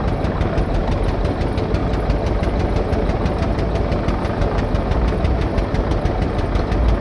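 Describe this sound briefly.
An engine idling steadily with an even, rapid chugging that does not change.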